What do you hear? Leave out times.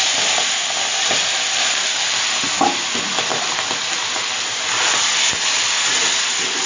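Marinated chicken sizzling in hot oil in an iron kadai. The sizzle sets in loud as the chicken goes into the pan and keeps up steadily, with a wooden spatula stirring and scraping now and then.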